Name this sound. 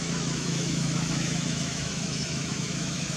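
engine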